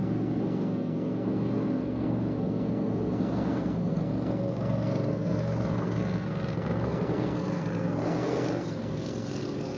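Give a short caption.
High-performance offshore powerboat engines running hard at speed, a steady loud engine drone with strong low tones.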